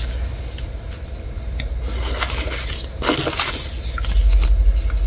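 Thin plastic sticker and PET tape sample strips rustling and crinkling as they are leafed through by hand, with a sharper crinkle about three seconds in and a low rumble near the end.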